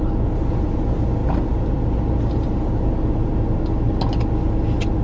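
Steady low rumble and hum inside a stationary car's cabin, with a few faint small clicks.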